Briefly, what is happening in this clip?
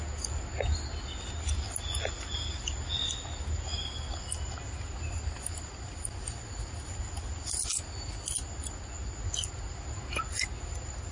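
Young macaque biting and chewing crisp lettuce leaves.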